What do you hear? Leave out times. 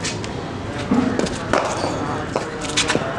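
Several sharp knocks and clicks at irregular moments.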